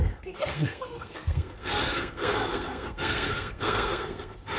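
A person breathing heavily and gasping: a run of noisy breaths, about one to two a second, growing stronger from about two seconds in.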